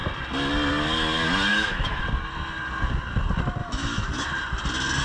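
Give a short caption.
The two-stroke single-cylinder engine of a 1983 Yamaha IT 250 enduro motorcycle, ridden hard on a trail, its pitch rising and falling over and over as the throttle opens and closes.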